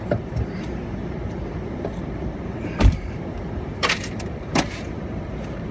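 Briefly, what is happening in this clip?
Truck engine idling, heard from inside the cab.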